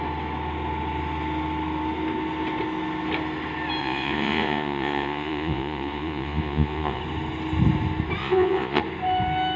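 Tata Hitachi Zaxis 210 hydraulic excavator's diesel engine running steadily as the machine digs and swings its boom, with a series of knocks and clunks from about five and a half to eight and a half seconds in.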